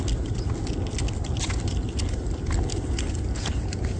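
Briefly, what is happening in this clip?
Irregular metal clinks and jingles of a dog's leash clip and harness hardware as the dog walks on the leash, over a steady low rumble.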